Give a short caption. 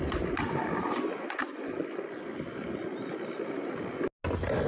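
Skateboard wheels rolling on concrete, with sharp clacks and knocks from the board popping and landing. It is a run of separate skate clips, so the rolling sound drops out and changes abruptly several times.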